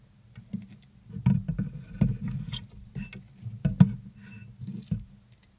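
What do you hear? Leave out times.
A cardboard shipping box handled and opened by hand: irregular bouts of cardboard scraping and rustling.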